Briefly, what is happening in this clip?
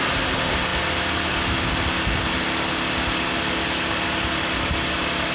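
2004 Mitsubishi Lancer's 4G18 four-cylinder petrol engine idling steadily, warmed up.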